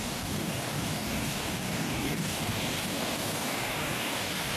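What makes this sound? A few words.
rushing noise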